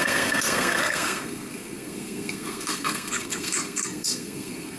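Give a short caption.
Mini lathe running faintly in several short spells, a thin steady whine with a hiss as emery cloth and sandpaper are held against the spinning steel shaft to sand it down to an even 8 mm. Short clicks and taps come in the pauses between spells.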